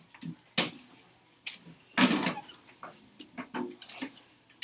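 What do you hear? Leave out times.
Irregular small knocks, clicks and rustles of a classroom of students working at their desks.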